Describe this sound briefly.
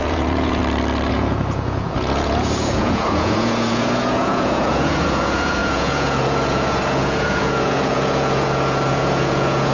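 Heavy diesel truck engine revving up and down under load.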